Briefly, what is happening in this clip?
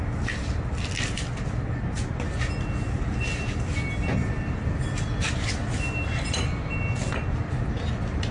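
Scattered metal clicks and taps, some ringing briefly, as bolts and a ratchet are handled and set down around a Nissan VG33 cylinder head, over a steady low background rumble.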